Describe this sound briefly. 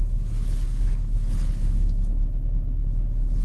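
Audi A4 B6's 2.5 TDI V6 diesel car on the move, heard inside the cabin: a steady low rumble of engine and road, with a hiss that swells and fades several times over the uneven street.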